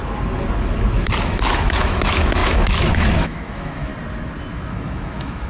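Seven sharp, evenly spaced strikes, about three a second, over a low rumble that swells and then cuts off abruptly about three seconds in.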